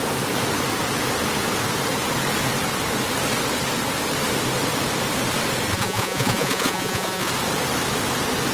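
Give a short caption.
Steady rush of falling water from a mountain stream's cascades and waterfalls.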